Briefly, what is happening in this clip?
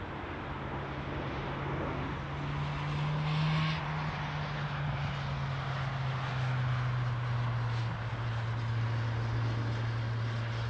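Jet engines of a Boeing 737-800 on landing approach, a steady rushing noise that swells as it passes.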